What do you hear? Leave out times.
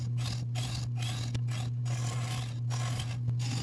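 Nova 3000 wood lathe running with a steady hum while a hand-held turning tool cuts into the inside of a spinning acacia bowl, a continuous rough scraping of wood being cut away.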